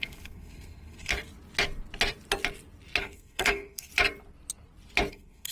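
A metal fork clinking against a white ceramic bowl in an irregular run of sharp taps, some ringing briefly, as smoked mackerel fillets are mashed in it.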